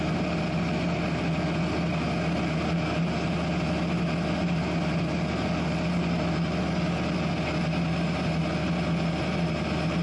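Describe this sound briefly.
Cessna 172SP's four-cylinder Lycoming IO-360 engine and propeller running steadily in cruise flight, heard from inside the cabin as a constant drone with a strong low hum.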